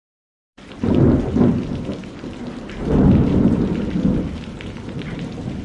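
Thunderstorm: thunder rumbling over steady rain, starting just under a second in, with two loud swells of thunder, the second about three seconds in.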